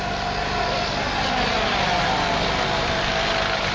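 Electric radio-controlled model helicopter flying overhead, its motor and rotor blades giving a steady whine that wavers slightly in pitch as the pilot works the throttle.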